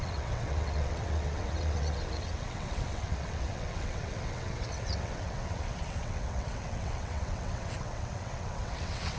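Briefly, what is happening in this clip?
Insects chirping in an even, rapid high pulse, with a low rumble underneath.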